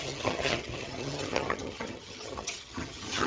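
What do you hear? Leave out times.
Plastic sheeting and foil tape crinkling and rustling as they are pulled off the countertop edge and bundled into a plastic trash bag, a dense, continuous crackle.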